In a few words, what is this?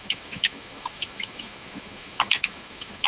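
clicks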